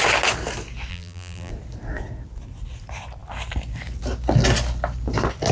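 Paper pages of a handmade journal being turned and handled: rustling and crinkling, loudest about half a second in, with more rustling and a few soft taps near the end.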